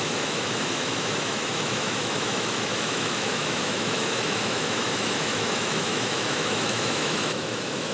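Steady rush of flowing river water, an even hiss with no distinct events.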